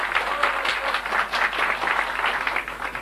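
Audience applauding: many people clapping together, dying away just before the end.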